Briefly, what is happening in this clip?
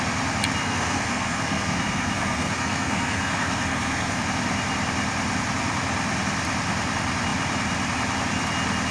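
Heavy road-works machinery running steadily, a constant diesel engine drone. A high-pitched beeping comes and goes over it.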